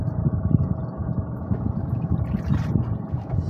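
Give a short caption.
Small outrigger boat's engine running steadily, over a choppy low rumble.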